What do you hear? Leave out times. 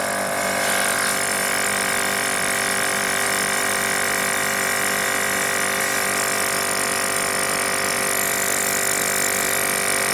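EPAuto 12V portable air compressor (tire inflator) running steadily, pumping air into a car tire.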